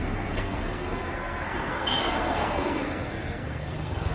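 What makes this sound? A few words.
car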